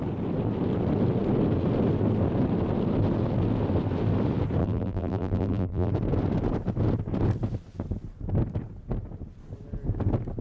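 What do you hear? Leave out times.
Wind buffeting the microphone, a dense steady rush with a low hum underneath.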